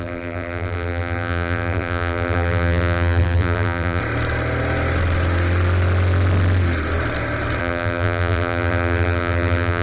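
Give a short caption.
Motorcycle engine running steadily at road speed.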